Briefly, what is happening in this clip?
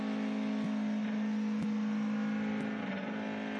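CNC wood lathe (KCWL4015FP) turning a wood blank under automatic cutting.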